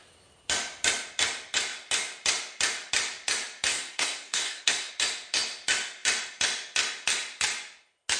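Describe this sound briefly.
Hammer blows on a heavy steel plate held over a bench vise, rolling its edge over.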